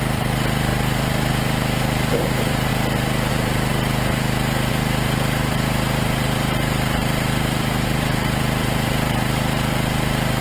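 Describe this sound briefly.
Engine-driven firewood processor machinery running steadily: a constant engine drone, with no sawing or splitting breaking into it.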